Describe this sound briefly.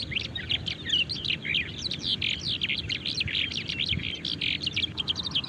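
Small songbirds chirping continuously in a dense run of quick, falling notes.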